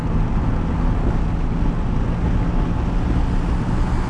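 Honda ADV150 scooter under way: a steady engine hum mixed with wind rushing over the microphone.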